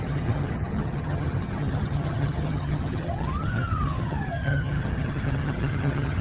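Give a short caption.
Engines of several vintage tractors running steadily in a low rumble as they drive slowly past.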